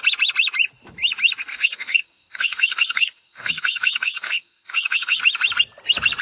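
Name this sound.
caiman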